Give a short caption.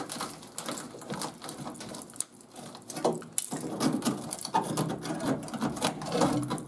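Die grinder cutting rusted sheet metal out of a pickup's wheel well.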